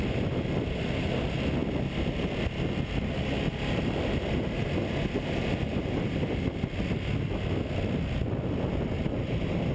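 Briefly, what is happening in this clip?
Ducati Multistrada 1200S's 1198 cc L-twin engine running at road speed, mixed with a steady rush of wind over the bike-mounted camera.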